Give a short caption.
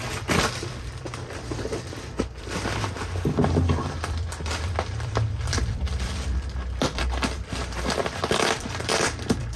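Packing material being handled and pulled away during an unboxing: irregular crinkling, rustling and tearing.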